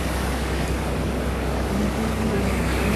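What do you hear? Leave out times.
Wind rumbling steadily on the microphone aboard a wooden gulet under way, over the rush of its bow wake and water running along the hull.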